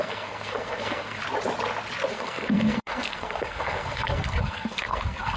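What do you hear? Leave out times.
Shallow river water trickling over stones and pebbles, with scattered small splashes and clicks.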